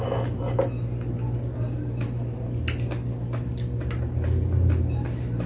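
Close-miked eating sounds: chewing and mouth noises with small scattered clicks as fingers tear and handle food. There is a sharper click about three seconds in, all over a steady low hum.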